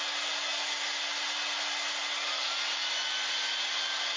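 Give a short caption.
Vacuum cleaner motor running steadily with a constant hum.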